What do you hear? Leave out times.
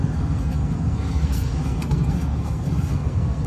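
A steady low rumble, with scattered light clicks and taps as gloved hands push wire connectors back onto a compressor's terminals.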